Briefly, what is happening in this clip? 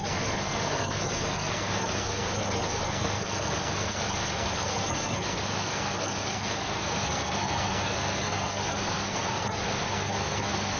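Coffee gravity separator running: a steady rush of air and coffee beans shaking across its vibrating perforated deck, over a low motor hum.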